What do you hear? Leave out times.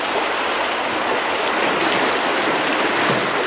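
Choppy river water splashing and lapping against a drift boat, with wind noise, as a steady rushing wash.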